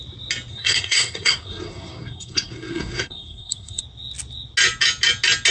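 Small steel bolts and lock washers clinking in the hands and against the aluminium bell housing and steel bracket as they are picked out and threaded in by hand. The clinks are scattered at first, then a quick run of clicks comes about four and a half seconds in.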